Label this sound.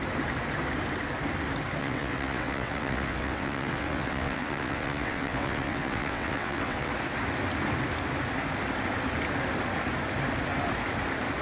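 stream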